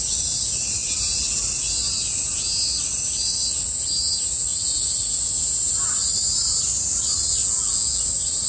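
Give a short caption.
Cicadas singing in a dense chorus, a steady high shrill, with a pulsing call from another cicada coming in and out.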